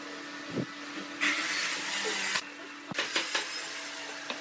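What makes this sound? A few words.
pencil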